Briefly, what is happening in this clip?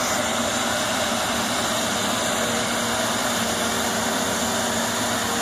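Diesel engines of a New Holland 8060 combine harvester and a Sumitomo excavator running steadily.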